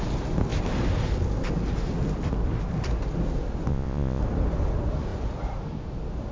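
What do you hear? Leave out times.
Wind buffeting the microphone in a steady low rumble.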